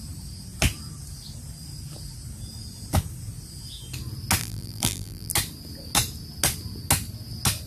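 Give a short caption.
Machete chopping into a thin sapling trunk.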